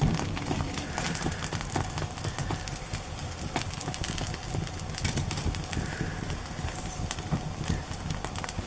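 Wood fire crackling, with irregular sharp pops and clicks over a low steady rumble.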